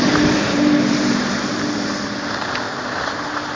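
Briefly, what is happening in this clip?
Skis sliding over packed snow on a groomed piste, with wind rushing over the microphone.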